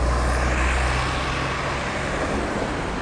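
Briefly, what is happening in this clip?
City road traffic: a steady rush of passing cars and buses.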